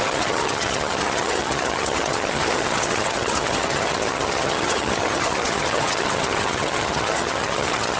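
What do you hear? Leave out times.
Steady gentle rain falling, an even hiss with scattered faint sharp ticks.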